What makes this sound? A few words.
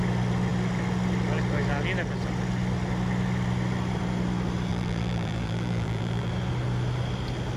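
truck engine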